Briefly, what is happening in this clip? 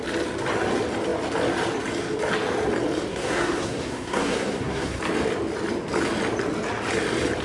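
Cow being milked by hand.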